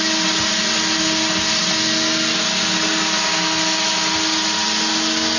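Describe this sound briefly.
Car-wash self-service vacuum running steadily with a motor whine. A lower tone in it slowly wavers up and down throughout.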